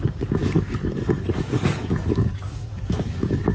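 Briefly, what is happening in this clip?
Wooden pestle mixing and pounding yogurt into wet green chutney in a heavy stone mortar.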